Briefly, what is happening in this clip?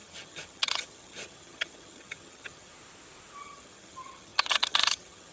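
Domestic cat giving a few faint, short chirps at a bird on a laptop screen, among scattered sharp clicks and taps.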